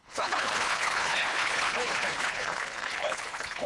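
Audience applause, a dense steady clapping with a few voices faintly over it, thinning out near the end as talk takes over.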